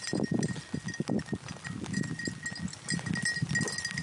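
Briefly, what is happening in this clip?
Footsteps crunching and brushing through tall dry grass and weeds while walking, an irregular run of thuds and crackles. A faint steady high tone sounds underneath.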